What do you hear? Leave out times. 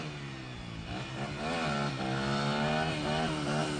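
Dirt bike engine revving.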